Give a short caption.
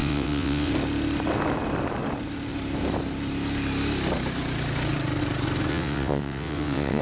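Small motorcycle engine running continuously, its pitch rising and falling with the throttle as it climbs a rough dirt trail, with scattered short knocks throughout.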